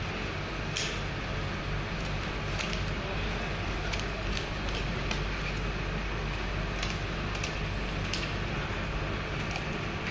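A steady mechanical drone of room machinery with a constant low hum. Over it come a dozen or so short, sharp, irregular snips of kitchen shears cutting through a red snapper.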